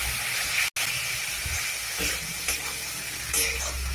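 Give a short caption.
Metal spatula stirring and scraping a spice masala around a metal kadai, with a steady sizzle as the ground spices fry in oil with a little water added; the spatula scrapes against the pan now and then.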